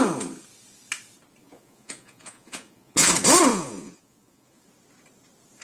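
A small handheld power tool's motor run in two short bursts at the motorcycle engine's points cover, its pitch falling each time as it winds down, with a few sharp tool clicks between.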